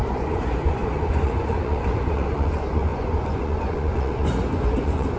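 Class 33 diesel locomotive's Sulzer eight-cylinder engine running with a steady low rumble as the locomotive draws slowly toward the listener.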